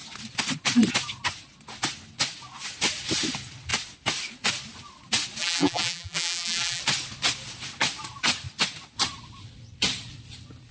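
Machete blade chopping through tall grass and weed stems in quick, irregular strikes, two or three a second, stopping about nine seconds in.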